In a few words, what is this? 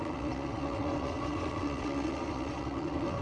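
vehicle motor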